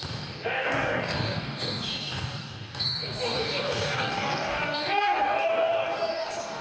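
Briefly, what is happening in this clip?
Basketball game in a sports hall: the ball bouncing on the court amid players' shouts and calls, echoing in the large hall.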